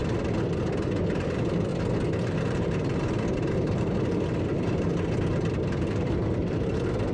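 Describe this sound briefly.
Roller coaster train being hauled up a chain lift hill: a steady mechanical rattle and rumble from the lift and train, with a fast run of ticks, typical of anti-rollback dogs clicking over the ratchet.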